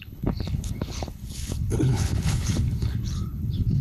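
Handling and rustling noise as a handheld camera is moved down beneath a farm wagon, with scattered small clicks and a brief low voice-like sound about two seconds in.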